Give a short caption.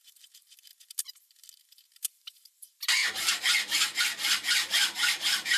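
Cast brass being sawn and worked.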